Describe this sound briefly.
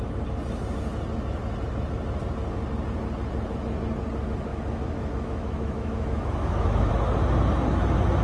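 High Speed Train's Class 43 diesel power car running in.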